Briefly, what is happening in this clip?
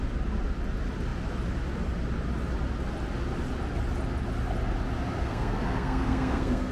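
Steady low rumble of city street background noise.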